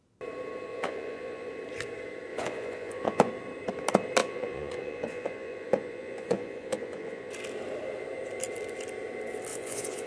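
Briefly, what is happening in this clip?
Clicks and scrapes of a plastic meal-prep container and its clear lid being handled, with a wooden fork knocking against it, over a steady hum with several held tones.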